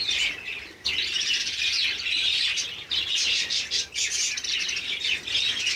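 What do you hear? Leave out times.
A flock of budgerigars chattering and chirping continuously, many birds at once, with wing flutters as some fly about.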